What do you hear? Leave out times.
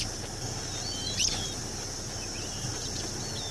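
Savanna ambience.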